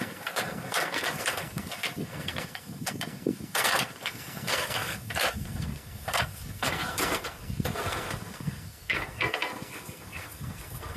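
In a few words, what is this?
handling noise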